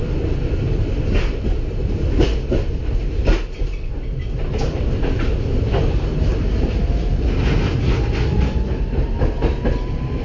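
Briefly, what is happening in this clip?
Tatra K2 articulated tram pulling away and gathering speed: the traction motors' whine rises in pitch over a steady rumble of wheels on rail, with sharp knocks as the wheels cross rail joints and points.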